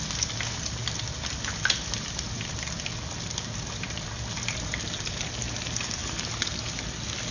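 Battered ground mullet deep-frying in a pan of hot oil: a steady sizzle with scattered pops and crackles.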